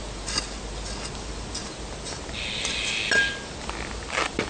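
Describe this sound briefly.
A trowel scraping and pushing dry cement powder and gravel between basalt stepping stones, with several sharp clicks as the blade knocks against the stone.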